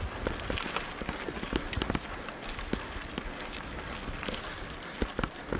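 Mountain bike tyres rolling over a loose gravel road: a steady crunch with scattered sharp clicks of small stones.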